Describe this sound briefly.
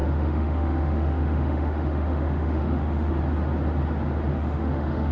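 Steady cabin noise inside a Boeing 737-800 airliner: a deep, even drone with a rushing hiss above it, unchanging throughout.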